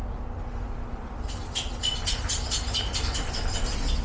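Solder melting onto a connector pin under a soldering iron, with quick, faint crackles and pops of flux boiling off. They start about one and a half seconds in, over a low steady hum.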